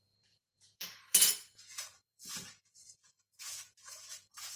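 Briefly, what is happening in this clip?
Hands kneading dough in a stainless steel bowl.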